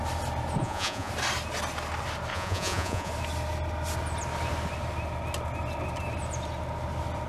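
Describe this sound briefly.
Screws being backed out and the sheet-metal cover of an RV power pedestal opened: scattered sharp clicks and metallic knocks, over a steady low mechanical hum.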